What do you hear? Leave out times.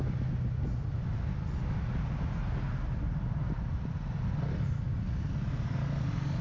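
Motorcycle engine running under way, heard from the rider's own bike, its note wavering up and down with the throttle over a steady rush of wind and road noise.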